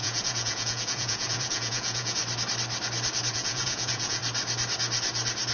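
Coarse sandpaper scrubbing rapidly back and forth on the back of a propeller blade, taking material off the heavy blade to balance the prop. The strokes stop suddenly near the end, over a steady low hum.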